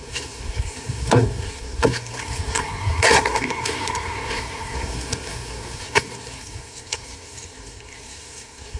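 Scattered knocks and thuds as wet clay-and-straw mix is handled between a metal wheelbarrow and a wooden carrying board, the sharpest about a second in. A knock about three seconds in is followed by a brief steady ringing tone.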